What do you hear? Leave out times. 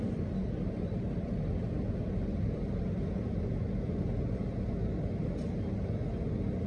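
Steady low rumble heard from inside a car cabin, typical of the car's engine idling.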